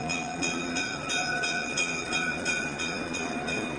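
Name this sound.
train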